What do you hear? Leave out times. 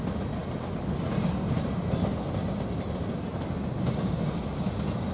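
Freight train cars rolling past at steady speed: a continuous low rumble of steel wheels on the rails.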